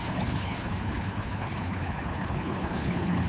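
Steady low rumble of motor-vehicle traffic, growing a little louder about three seconds in.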